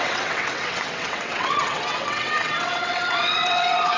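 Audience applauding, with voices calling out and cheering over the clapping.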